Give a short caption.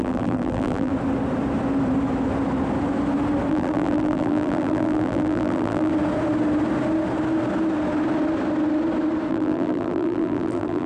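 EP08 electric locomotive hauling a passenger train moving off and passing slowly along an underground platform.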